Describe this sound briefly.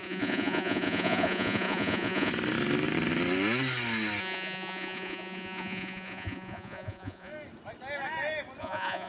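Trail dirt bike engine revving in quick repeated rises and falls as the bike struggles up a steep, loose dirt climb, its rear wheel spinning in the soil.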